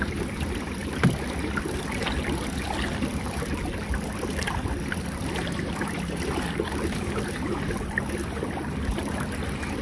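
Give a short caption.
A kayak under motor gliding across calm water: a steady low motor hum under the wash of water along the hull.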